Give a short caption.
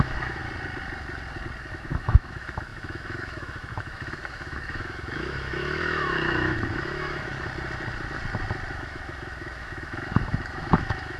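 Dirt bike engine running as it is ridden.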